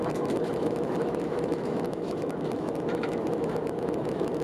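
Steady in-flight cabin noise of an Airbus A320 jetliner, an even rush of engine drone and airflow heard from inside the cabin.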